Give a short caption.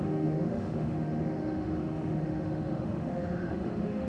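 Indistinct murmur of voices with a steady hum beneath it, in a large indoor arena.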